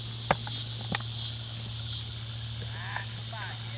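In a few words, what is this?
insects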